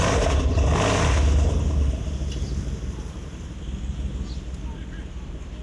v8 engine rev
Throaty V8 engine blipping its throttle and showing off its horsies, plus some idling.
This recording was done with binaural mics, and will sound best on headphones.
File was edited for fade in/out, hi pass filter